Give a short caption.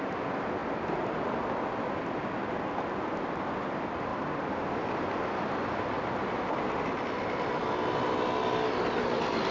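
Steady city street traffic noise.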